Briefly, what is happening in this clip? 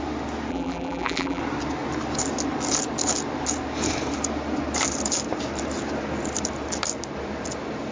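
Lincoln pennies clinking and clicking against one another as they are picked up and pushed around a pile on a cloth. The clicks come in short irregular clusters, with gaps between them.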